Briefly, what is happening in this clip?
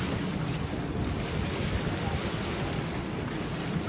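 Wind buffeting the microphone and water washing past a moving lake boat, a steady rushing noise.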